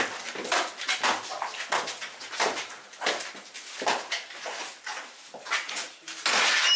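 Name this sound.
footsteps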